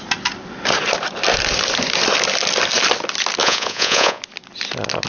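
Plastic packaging crinkling and rustling as parts are handled and lifted out of a kit box's tray, densest from about a second in until past the middle, then a few scattered clicks and rustles.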